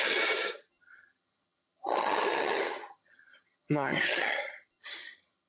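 A man breathing hard with effort mid-set of dumbbell lifts: two long, noisy exhales about two seconds apart, then a short spoken "nice" and a brief faint breath.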